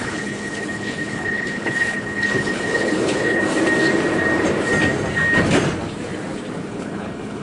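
Door-closing sequence on a Milan Metro Line M5 driverless train: a steady high warning tone for about six seconds while the sliding doors run shut, ending in a knock as they close.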